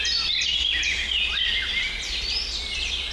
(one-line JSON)
{"title": "Grgar, Grgar, Slovenia - Grgar Slatna", "date": "2020-06-20 09:05:00", "description": "Birds in forest. Recorded with Sounddevices MixPre3 II and LOM Uši Pro.", "latitude": "46.01", "longitude": "13.66", "altitude": "357", "timezone": "Europe/Ljubljana"}